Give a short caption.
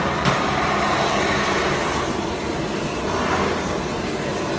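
Steady rushing noise of a lit gas stove burner under a frying pan.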